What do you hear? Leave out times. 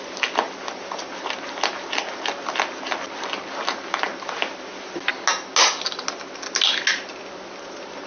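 Silicone spatula stirring cake mix and milk into batter in a glass bowl: soft scraping with scattered light taps against the glass.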